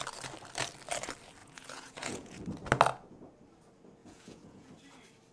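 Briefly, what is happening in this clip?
Wire whisk beating thick mashed potatoes in a bowl.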